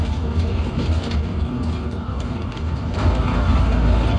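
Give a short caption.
Leyland Atlantean double-deck bus's diesel engine running as the bus drives, heard from inside the passenger saloon, with clicks and rattles from the body and fittings.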